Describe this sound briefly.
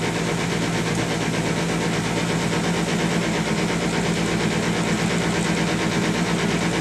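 Small passenger ferry's engine running steadily under way, heard from aboard: a constant, even drone with a low hum that holds the same pitch and level throughout.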